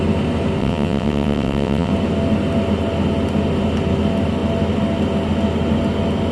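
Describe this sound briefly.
TIG welding a steel hinge tab onto a steel sleeve, with the welding set's steady hum under the arc.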